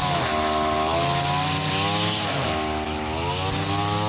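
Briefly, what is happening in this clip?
Mitsubishi TL33 two-stroke brush cutter running with barbed nylon trimmer line, cutting tough old goosegrass. The engine pitch keeps rising and falling as the line bites into the grass, with a hiss of the spinning line over it.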